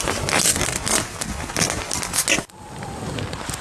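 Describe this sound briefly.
Wood campfire crackling with many sharp pops.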